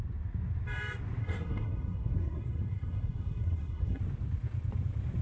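Two short vehicle-horn toots about a second in, over a steady low rumble.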